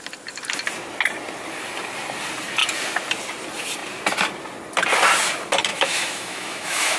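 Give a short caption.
Chopsticks clicking and ice cubes clinking against a ceramic bowl as cold raw-fish soup (mulhoe) is stirred, heard as a run of small irregular clicks.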